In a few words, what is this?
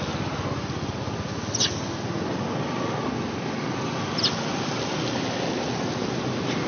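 monkey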